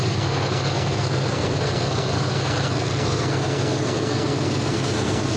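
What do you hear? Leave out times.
BNSF freight train led by GE C44-9W diesel locomotives.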